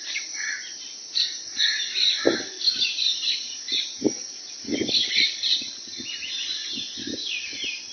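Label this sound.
birds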